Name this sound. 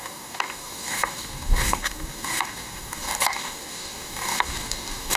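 knocking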